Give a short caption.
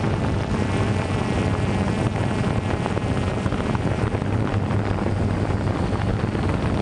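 DJI Phantom 2 quadcopter's motors and propellers running steadily, heard from the GoPro carried on the drone: a constant hum with a higher whine that wavers now and then, mixed with wind on the microphone.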